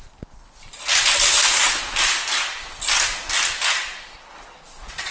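Cordless battery-powered ratchet spinning in about four short bursts, a high whirring with the pawl chattering.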